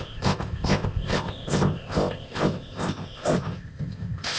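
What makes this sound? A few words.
screwdriver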